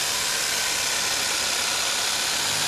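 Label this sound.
jigsaw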